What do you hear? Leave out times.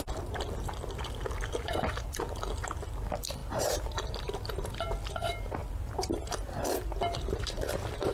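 Close-miked eating of spicy rice noodles.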